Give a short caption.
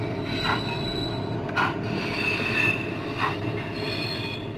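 O gauge model coal wagons and a small saddle-tank locomotive running along the track, their metal wheels making a steady rumble.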